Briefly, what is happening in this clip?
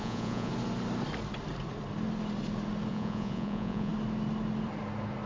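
A car driving on a road, heard from inside the cabin: a steady engine hum over road and wind noise, the engine note stepping to a new pitch a few times.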